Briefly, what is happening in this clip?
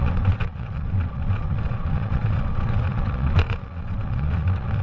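Wind rumbling over a GoPro action camera's microphone on a moving bicycle, mixed with tyre and road noise. It runs steadily, with a sharp click or rattle now and then.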